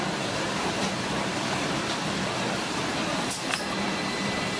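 Industrial bread-line machinery running steadily: conveyor belts and a flour duster on a dough-forming line, a constant mechanical hum and hiss. Two short clicks come about three and a half seconds in.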